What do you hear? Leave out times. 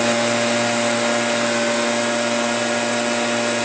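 Stihl backpack leaf blower's two-stroke engine revving up to full throttle.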